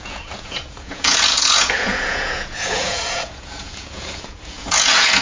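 Hand ratchet wrench being turned on the underside of a van, its pawl clicking in two loud spells, one about a second in and one near the end, with softer working noise between.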